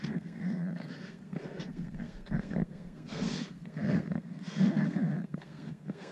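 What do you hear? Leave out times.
Footsteps crunching in packed snow in a steady walking rhythm, with trekking poles planting, and the hiker's breathing close to the microphone.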